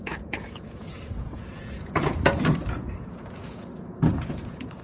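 A few knocks and clunks of handling around an old pickup truck, with a heavier thump about four seconds in; the engine is not running.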